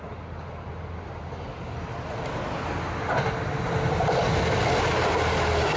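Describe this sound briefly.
A diesel railcar passing, its engine humming low under the rolling rumble and clatter of wheels on rail.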